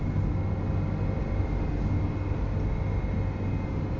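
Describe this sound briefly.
Steady hum and whir of a Singapore MRT Circle Line train standing at an underground platform with its doors open, its air-conditioning and electrical equipment running, with a thin high whine throughout.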